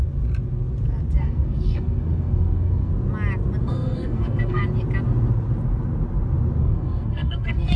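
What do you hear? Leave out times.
Steady low road and engine rumble heard from inside the cabin of a car driving along a country road.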